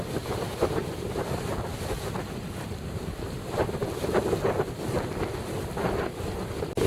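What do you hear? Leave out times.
Wind buffeting the camera microphone in uneven gusts over the wash of surf on a windy beach.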